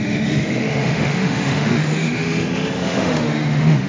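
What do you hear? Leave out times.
Motocross bike engines revving up and down as they are ridden around a dirt track, their pitch rising and falling repeatedly.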